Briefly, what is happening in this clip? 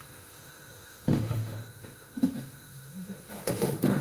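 Handling knocks and clinks of cookware on a gas hob, likely a glass lid going onto a stainless steel pot.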